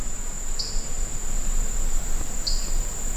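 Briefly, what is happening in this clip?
Insects calling.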